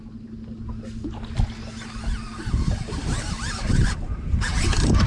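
Baitcasting reel being cranked on a crankbait retrieve, a steady hiss that stops briefly about four seconds in, over a steady low hum, with wind buffeting the microphone near the end.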